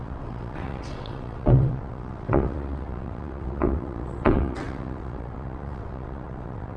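Wooden knocks and thumps from the plywood fuselage of a homebuilt Minimax 1100R ultralight as a person climbs in and settles into the cockpit seat: four bumps, the loudest a little under one and a half seconds in, over a steady low hum.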